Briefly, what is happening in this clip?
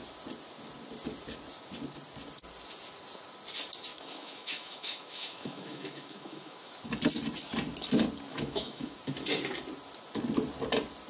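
Slices of raw potato and carrot being set down by hand on a parchment-lined metal baking tray: irregular soft taps and clicks, a few slightly heavier.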